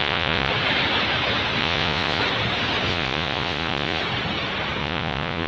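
Seawater rushing and churning past boats and jetty pilings, a steady rushing noise: the sea surging up and draining back in the earthquake-driven rise and fall of the water.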